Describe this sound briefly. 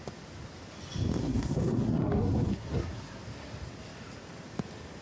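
Strong gusty wind buffeting the phone's microphone, coming in three loud surges over a steady lower rumble.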